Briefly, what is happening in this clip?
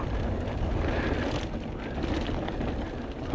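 Mountain bike being ridden along a dirt trail: wind buffeting the camera microphone over a steady rumble of tyres on the ground, with a few short knocks and rattles from the bike.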